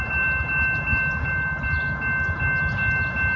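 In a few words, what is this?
crossing bell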